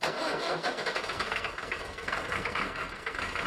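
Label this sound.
diesel engine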